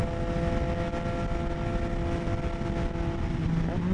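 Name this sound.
motorcycle exhaust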